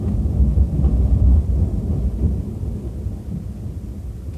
Sound effects > Natural elements and explosions
Close thunder with deep rumble
Recorded on the 14th of June 2025
rain, weather, storm, rumble, thunder, thunderstorm, lightning